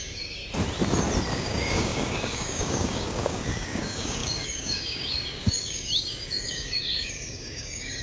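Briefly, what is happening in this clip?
Small birds chirping and twittering faintly and repeatedly over quiet outdoor ambience.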